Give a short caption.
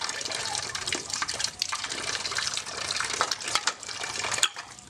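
Tap water pouring steadily in a thin stream and splashing into a stainless steel pot of water, with extra splashes from hands working snails in the water.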